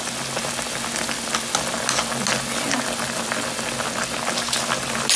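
Beef ribs boiling in broth in a stainless steel pot: steady bubbling with many small pops, over a steady low hum. A single sharp clink near the end.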